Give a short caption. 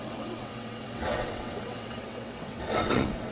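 Steam hissing steadily from the Henschel-built steam locomotive HC 5 standing at rest.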